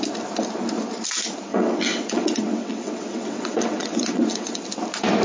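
Scattered small clicks and scrapes of a screwdriver working a brass terminal screw on a plastic switch-and-socket plate, as the wire connection is tightened.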